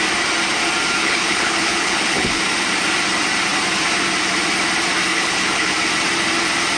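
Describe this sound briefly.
Band sawmill running steadily, its blade cutting lengthwise through a softwood log, with a high steady whine over the machine noise and a few faint knocks.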